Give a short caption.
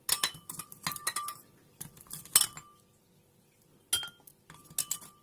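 Irregular clinks and knocks against a tall drinking glass as lemon pieces and ice cubes are put into a whisky drink and stirred, many knocks leaving a brief ringing tone from the glass.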